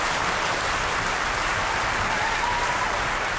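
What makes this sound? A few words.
applause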